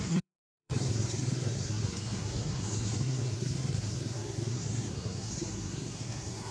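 A low, steady engine hum, like a motor vehicle running, that cuts out completely for about half a second near the start and then fades slightly toward the end.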